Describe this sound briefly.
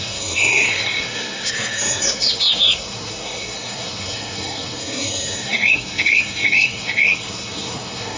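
Several songbirds singing.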